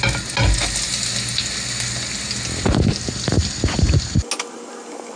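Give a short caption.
Panko-breaded onion pieces sizzling as they deep-fry in hot oil, with a few sharp knocks and clicks as more pieces go into the pan.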